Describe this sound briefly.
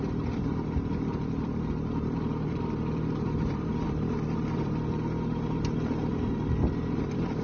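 Vespa VBB 150 scooter's single-cylinder two-stroke engine running steadily under way, heard from the rider's seat.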